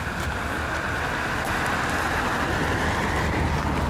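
Wind blowing across the microphone, a steady rumbling hiss that grows slightly louder.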